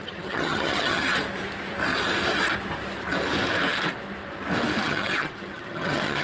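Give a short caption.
Hand milking.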